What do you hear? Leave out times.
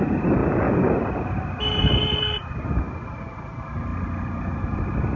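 A vehicle's engine and road noise heard from inside as it drives.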